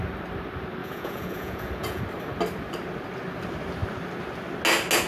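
A ladle stirring chicken curry in a stainless steel pan, clinking lightly against the pan now and then, then three sharp clinks in quick succession about four and a half seconds in.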